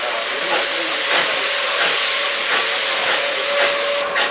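Steam locomotives working a train up a steep grade, heard from the carriages behind: a steady rush of hiss and exhaust chuffs, with a thin steady tone running over it.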